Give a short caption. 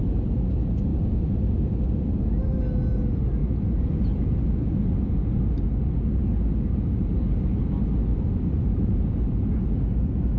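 Steady rumble of a jet airliner's cabin in flight: engine and airflow noise, heavy in the low end, unchanging throughout.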